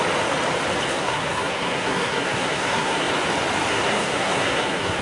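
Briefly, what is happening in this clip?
Heavy rain pouring steadily onto the ground and trees during a tropical storm.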